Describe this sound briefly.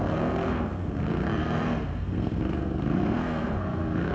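ATV engines running.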